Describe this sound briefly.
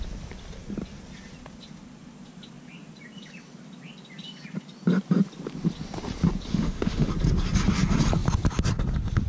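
Footsteps on a dirt trail with wind on the microphone.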